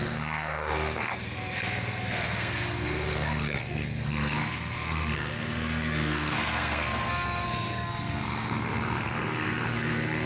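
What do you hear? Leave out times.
Radio-controlled helicopter in flight, its engine and rotor blades running hard with a steady high whine. The sound sweeps up and down in pitch again and again as it swoops and passes during aerobatic manoeuvres.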